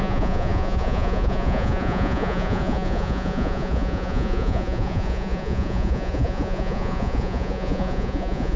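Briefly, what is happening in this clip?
CV-22 Osprey tiltrotor flying past in a display.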